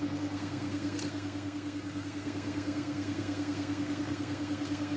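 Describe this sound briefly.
A machine motor running with a steady, unchanging hum, with a few faint clicks from work at the wheel hub.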